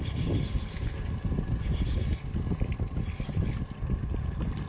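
Low rumble of wind buffeting the microphone over a small boat's running outboard motor, which hums faintly and steadily underneath.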